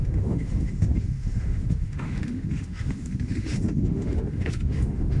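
Wind buffeting the phone's microphone on an open boat deck at sea, a steady low rumble with a few small clicks and knocks.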